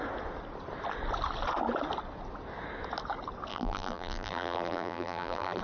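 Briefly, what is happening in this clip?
Small rainbow trout splashing and thrashing at the water's surface in irregular bursts as it is reeled in on a spinning rod.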